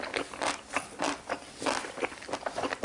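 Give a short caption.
A person chewing close to the microphone.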